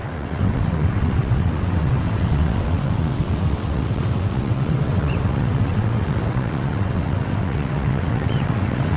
Island - Bird on the beach in a fog